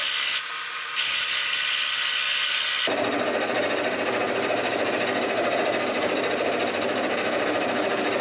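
Metal lathe running while turning the outer diameter of an aluminium casting, with a steady machining noise. About three seconds in the sound grows fuller and a thin high whine joins it, as the cut takes hold.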